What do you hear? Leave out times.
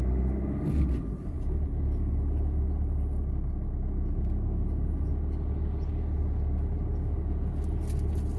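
Car engine and road noise heard from inside the cabin while driving in traffic. The engine note climbs and drops a few times as the car speeds up and shifts.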